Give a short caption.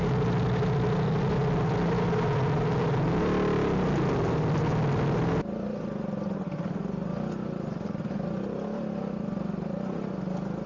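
KTM RC sport motorcycle's single-cylinder engine running at low speed while the bike is ridden over a loose, rocky trail.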